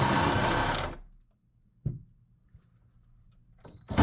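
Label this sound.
power tool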